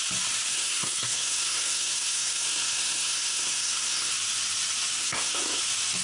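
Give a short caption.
Chicken pieces frying and sizzling in a wok while a spatula stirs and turns them.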